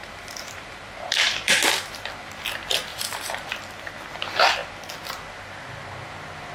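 Several sharp clicks and scraping knocks of small hard objects being handled. The loudest come about one and a half seconds in and again about four and a half seconds in, with lighter taps between them.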